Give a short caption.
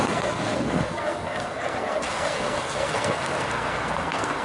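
A swan taking off from the river.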